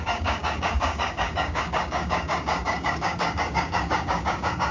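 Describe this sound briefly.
Sound unit in a battery-powered, radio-controlled 32 mm gauge model of the Ffestiniog 0-4-0 'Prince' playing steam exhaust chuffs as the loco pulls away from a stand. The chuffs start slow and quicken steadily into a rapid beat.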